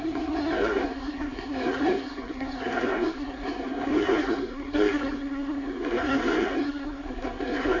recording of the sound of oscillating fans at the photo museum next to the police check in office - hampi, india - feb. 2008
karnatika, india, 19 February 2007